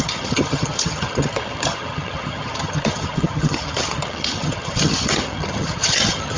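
Scissors snipping and scraping through plastic packing tape on a cardboard shipping box, mixed with dull knocks and rustles as the box is handled. One sharp snap near the end is louder than the rest.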